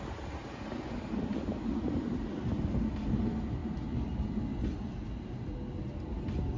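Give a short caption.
Hong Kong double-decker tram running, heard from on board: a steady low rumble and rattle of the car on its rails, with a few sharp clicks now and then.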